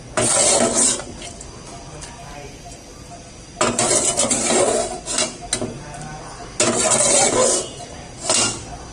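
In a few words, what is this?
ladle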